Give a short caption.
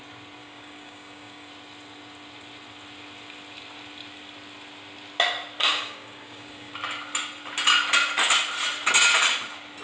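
Bread frying in hot oil in an aluminium saucepan, with metal tongs clattering against the pan.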